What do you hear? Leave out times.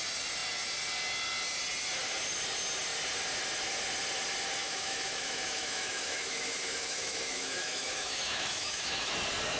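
Evolution Rage 2 chop saw with a carbide-tipped blade cutting through steel.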